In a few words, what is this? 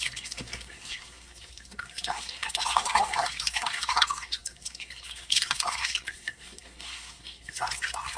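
water tap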